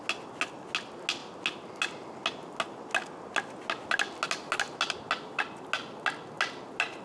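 Knife chopping at an angle into the end of a green sapling stake held against a log, cutting it down to a point. A steady run of sharp knocks, about three a second.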